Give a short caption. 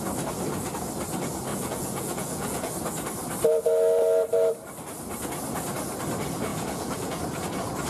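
Bundaberg Fowler 0-6-2T steam locomotive running, heard from its cab as a steady noise of the working engine and wheels on the rails.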